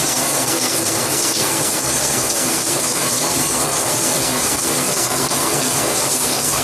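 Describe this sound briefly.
Shower running.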